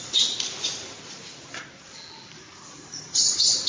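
Newborn pig-tailed macaque squeaking: short, high-pitched squeaks, a few in the first second and a quick run of them near the end as the mother handles it.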